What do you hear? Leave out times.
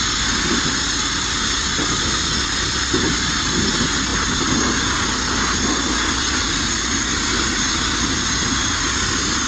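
Abrasive media blaster's nozzle running without pause: a steady hiss of compressed air and grit striking the bare sheet steel inside a Mk1 Ford Transit van's cargo body.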